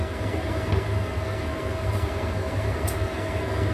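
Metal tongs clinking against the wok and steaming plate while picking steamed shiso leaves off the crabs: two short clicks, about a second in and again near the end, over a steady low kitchen hum.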